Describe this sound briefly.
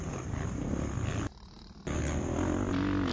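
Motocross bike engine revving hard and backing off again and again as it is ridden around the track, its pitch rising and falling through the gears.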